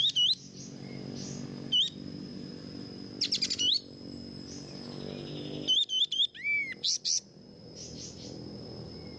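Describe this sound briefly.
Songbird tutor recording of the kind used to train caged magpie-robins.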